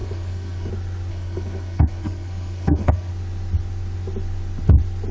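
Computer mouse clicks, about six short sharp clicks scattered through, the loudest about four and a half seconds in, over a steady low electrical hum.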